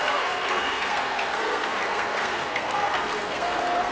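A large indoor audience applauding steadily, with scattered voices mixed into the clapping.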